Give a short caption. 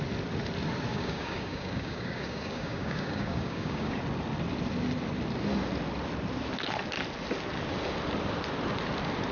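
Wind buffeting the microphone and rolling noise of a bicycle ride over pavement.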